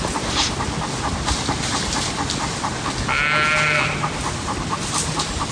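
A Zwartbles sheep bleats once, a short, faint call a little past halfway.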